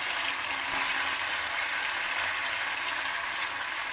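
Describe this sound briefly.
Katla fish steaks frying in hot mustard oil in an aluminium kadai.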